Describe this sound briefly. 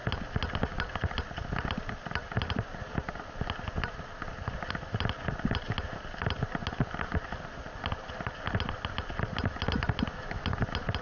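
A bicycle and its mounted camera rattling over a rough, leaf-covered dirt forest track: a dense, irregular run of knocks and clicks with no break.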